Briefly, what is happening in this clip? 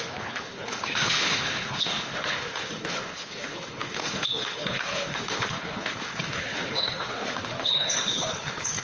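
Table tennis balls clicking off bats and tables during rallies, over the chatter of voices in a busy sports hall.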